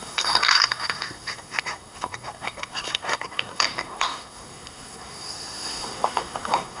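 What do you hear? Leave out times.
Metal clinking and clattering as an aluminium injection mold block and small tools are handled and set down on a workbench.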